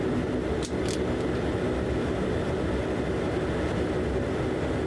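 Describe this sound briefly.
Cabin noise of a De Havilland Canada Dash 8 Q400 taxiing: its Pratt & Whitney PW150A turboprop engines and propellers running steadily, heard from a window seat beside the propeller.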